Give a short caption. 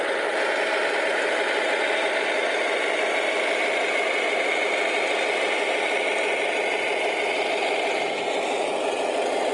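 Radio-controlled model construction machines, a scale Volvo L250G wheel loader and a Grand Hauler truck, running together: a steady engine-like drone with rattling.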